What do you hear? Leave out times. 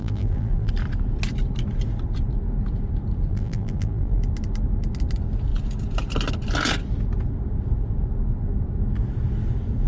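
Infiniti Q50S Hybrid with a 3.5-litre V6 driving, heard from inside the cabin.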